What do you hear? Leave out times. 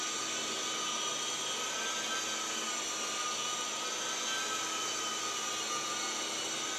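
Rotovac DHX carpet extractor and rotary cleaning wand running steadily while cleaning carpet: a continuous vacuum-motor whine whose pitch wavers slightly.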